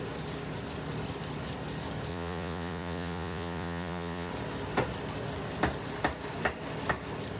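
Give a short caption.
Motor-driven wood lathe running steadily, spinning a cot leg during colour lacquering.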